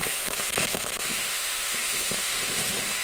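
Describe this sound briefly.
Steady outdoor hiss with light crackling and ticking.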